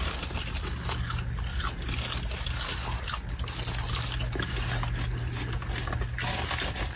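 A person chewing a bite of battered honey sesame chicken close to the microphone: faint, irregular soft mouth clicks and chewing noises.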